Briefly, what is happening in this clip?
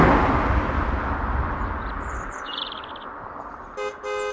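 A car passing by.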